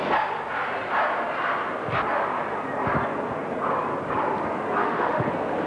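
Staffordshire Bull Terriers barking repeatedly, roughly once a second, over a steady background din of the hall.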